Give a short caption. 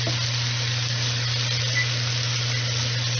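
A sous-vide New York strip steak searing in a very hot pan of rendered beef fat and butter, with a steady sizzle. A steady low hum runs underneath.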